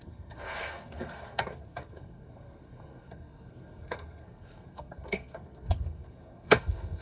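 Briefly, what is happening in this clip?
Handheld manual can opener being cranked around the rim of a metal can: irregular metallic clicks and clinks, with a few short scraping rasps.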